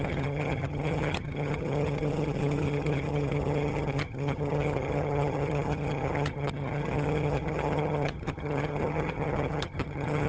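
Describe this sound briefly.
Skateboard's large urethane wheels rolling fast over rough asphalt: a loud, steady road rumble.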